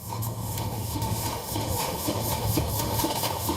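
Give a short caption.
Scale model of James Watt's 1788 whim engine running while its rope drum lowers a bucket.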